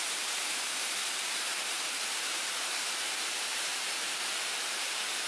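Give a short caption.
Waterfall rushing steadily.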